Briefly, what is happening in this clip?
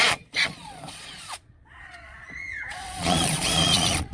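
Cordless drill boring into a door's metal lever-handle plate in repeated short bursts, the motor whining up each time it is squeezed.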